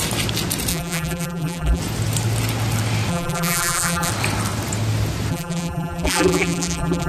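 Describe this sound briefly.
A thin stream of water falling onto the moss of a potted plant, faint, with a steady low hum underneath.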